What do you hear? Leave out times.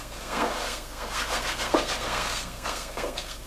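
Gloved hands scrubbing shampoo lather through thick, coily 4B hair: a continuous wet rubbing and squishing of foam, with scattered short crackles.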